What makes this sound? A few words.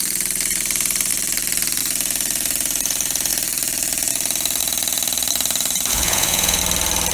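engraving tool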